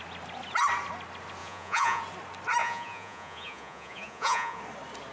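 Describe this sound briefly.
A dog barking.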